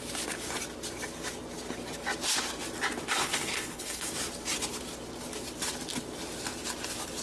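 Polymer Magpul PMAG rifle magazines being jammed into a tight nylon double magazine pouch: rustling and scraping of fabric against plastic with irregular clicks and knocks, the sharpest a little past two and a half seconds and around three and a half seconds in. The pouch is new and stiff, so the second magazine only goes in by force.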